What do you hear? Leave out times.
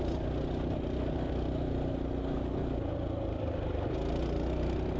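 Dirt bike engine running under way.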